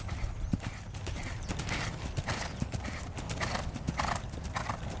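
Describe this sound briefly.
Horse cantering on sand footing and taking a jump: muffled hoofbeats.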